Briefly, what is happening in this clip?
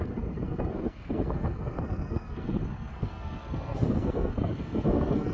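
International Durastar medium-duty diesel truck driving by, its engine running under way.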